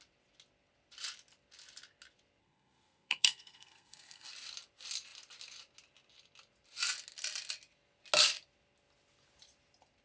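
A small plastic bottle handled in the hands: short bursts of rustling and scraping, with a sharp click about three seconds in and a louder one about eight seconds in.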